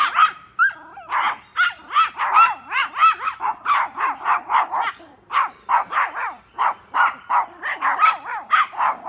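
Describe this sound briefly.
Several Pomeranians barking at a deer.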